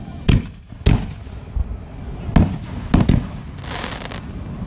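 Consumer aerial fireworks bursting overhead: five sharp bangs in the first three and a half seconds, the last two close together, then a brief crackling spell about four seconds in as a glittering shell breaks open.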